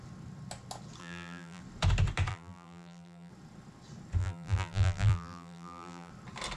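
Computer keyboard typing: a quick run of about five keystrokes about one and a half seconds in, another run of about five around four and a half seconds in, and a few lighter clicks near the end.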